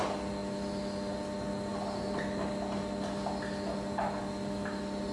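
Steady electrical mains hum, with a few faint short scratches of a marker writing on a whiteboard and one brief sharp sound right at the start.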